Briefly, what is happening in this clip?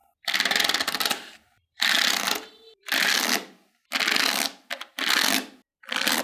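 Small neodymium magnetic balls clicking and rattling against each other in quick repeated bursts, as layers of them are pried apart with a plastic card and snapped back together.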